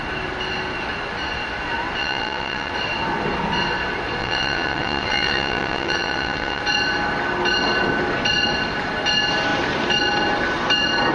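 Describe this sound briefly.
NJ Transit Comet IV cab car arriving at a station platform.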